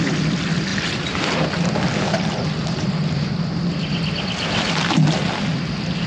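Mixed liquid fertilizer being poured out onto garden plants, a soft steady trickle and splash over a steady low hum, with a single thump about five seconds in.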